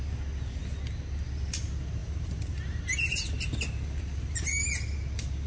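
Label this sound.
animal call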